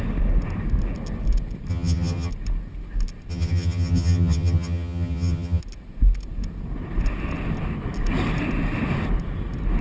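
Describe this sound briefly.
Wind buffeting the microphone of an action camera carried on horseback, a rushing noise with irregular thuds and knocks from the ride.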